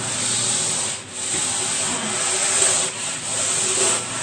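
Board eraser rubbing chalk off a chalkboard in a series of long wiping strokes with brief pauses between them.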